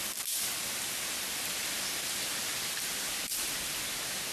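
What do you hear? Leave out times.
Open wood fire crackling.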